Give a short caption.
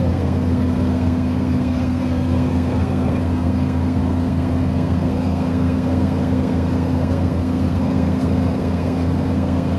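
Bus engine and road noise heard inside the cabin while cruising on a highway.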